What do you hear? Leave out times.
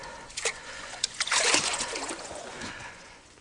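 Water sloshing and splashing at the side of a boat, with scattered knocks and rustling, as a hooked pike is hauled in on a float-circle line and landed.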